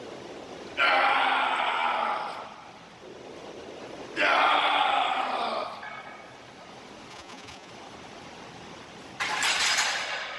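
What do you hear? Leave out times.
A man grunting and blowing out hard as he works through heavy barbell back squats: four loud straining bursts.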